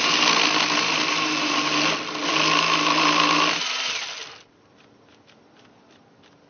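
A Ryobi cordless drill driving a 6-inch chainsaw attachment, with the chain running against a wooden branch in a steady buzzing whine. It dips briefly about two and a half seconds in, then winds down and stops about four and a half seconds in, leaving only faint light clicks.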